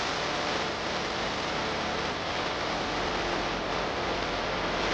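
Turbocharged six-cylinder pulling tractor engine running loud and steady, a constant roar with no changes in pitch.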